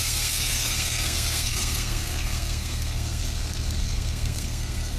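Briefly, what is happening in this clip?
A 2 kg dry powder fire extinguisher discharging.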